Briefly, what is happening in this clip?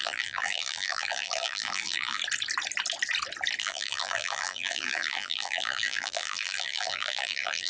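Small forest stream babbling and trickling steadily, a mostly high-pitched splashing with its low end thinned out by noise reduction.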